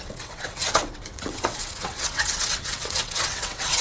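A cardboard trading-card hobby box being torn open and its card packs rustling and crinkling as they are handled and pulled out, in short scattered rips and rustles.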